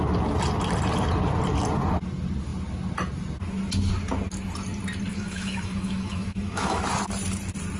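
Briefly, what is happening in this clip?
Water poured into a small glass bowl of soaking sabja seeds.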